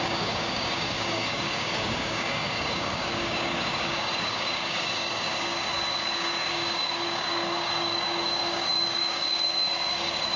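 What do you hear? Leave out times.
Boeing 747's four turbofan engines running as the jet turns onto the runway and lines up: a loud, steady rushing noise with a high-pitched whine over it.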